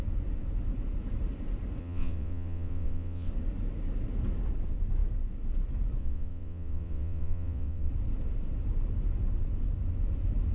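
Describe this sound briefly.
Car driving, heard from inside the cabin: a steady low rumble of road and engine noise.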